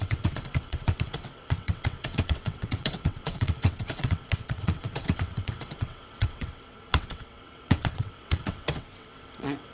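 Typing on a computer keyboard: a fast, dense run of key clicks for about six seconds, then a few scattered keystrokes.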